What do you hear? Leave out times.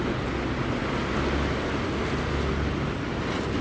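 Steady wash of sea waves against the breakwater, with wind buffeting the microphone.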